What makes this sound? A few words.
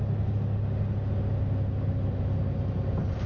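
bus engine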